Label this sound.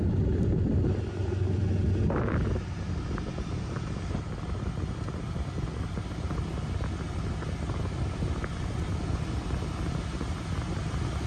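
car engine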